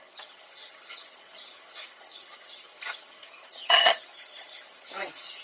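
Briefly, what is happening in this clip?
Kitchenware being handled: a metal pot lid and bowls clinking on a wooden table.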